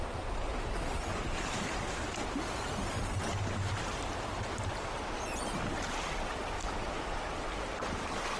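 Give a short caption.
River current rippling and lapping against a drifting raft, with a few brief small splashes and ticks and a low rumble underneath.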